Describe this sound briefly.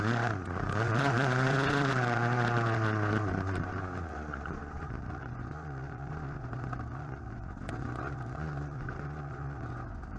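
TM Racing enduro motorcycle engine running under the rider, revving up and down over rough dirt track.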